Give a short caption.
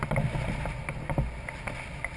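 BMW F650GS Dakar's single-cylinder engine running steadily at low speed on a rough gravel track, with frequent irregular knocks and rattles as the bike jolts over stones and potholes.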